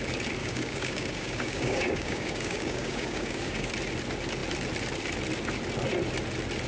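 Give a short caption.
Inside a car driving on a rain-soaked highway.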